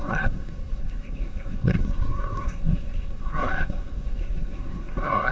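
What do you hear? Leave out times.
Canada goose honking.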